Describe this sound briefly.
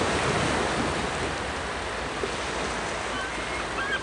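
Sea surf.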